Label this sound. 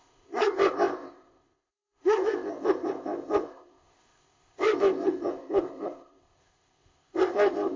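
dog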